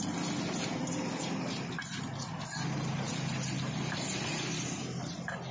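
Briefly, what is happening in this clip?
Hot oil sizzling steadily in a wok as tofu and a fritter deep-fry.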